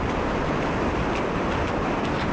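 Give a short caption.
Surf breaking steadily on a sandy beach, with wind buffeting the microphone. The level jumps abruptly a few times.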